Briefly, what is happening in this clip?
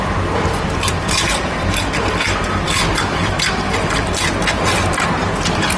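Giant panda biting and chewing bamboo: sharp cracking and crunching as the stalk splinters.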